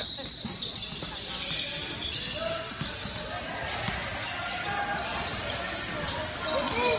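Indistinct voices, with scattered short thuds and knocks throughout; the voices grow busier in the second half.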